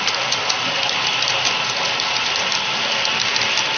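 HO-scale model freight train of hopper cars rolling along the track, with a rapid, irregular clicking of wheels on rail over a steady hiss.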